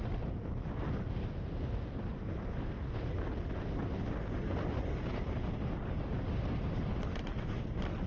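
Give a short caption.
Wind buffeting the microphone of a camera riding on a moving motorbike: a steady, loud, low rumble with no breaks.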